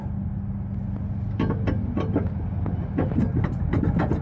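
Sharp metallic clicks and knocks of hands and tools working at a ride-on mower's steel cutting deck, coming in a string from about one and a half seconds in, the loudest near the end. A steady low hum runs underneath.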